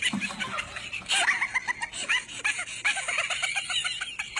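High-pitched, rapid cackling laughter: a long run of short squealing notes, several a second.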